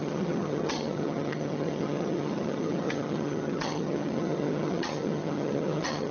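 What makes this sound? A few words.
hammer on anvil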